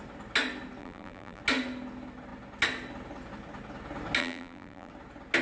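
A hammer striking metal: five sharp blows about a second apart, each leaving a short ringing tone.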